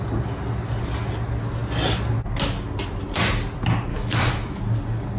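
Cut pieces of thick 3.5 mm leather being handled and laid down on a plastic cutting mat: a soft sliding swish, then several sharp slaps about half a second apart, and one more near the end, over a low steady hum.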